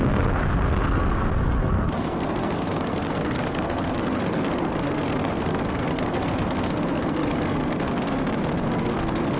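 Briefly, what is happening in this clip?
Rocket launch roar.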